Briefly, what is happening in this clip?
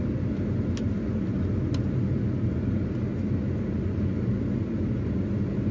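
A car driving along a dirt forest road, heard from inside the car: a steady low rumble of engine and tyres.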